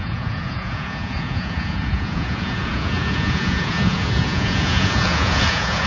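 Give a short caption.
Airplane engine noise growing steadily louder.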